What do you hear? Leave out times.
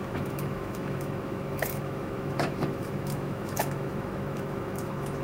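Small toy food-processor motor running with a low steady hum and a faint regular pulse, while white glue is squeezed from a plastic squeeze bottle into its bowl, giving a few short squishy clicks.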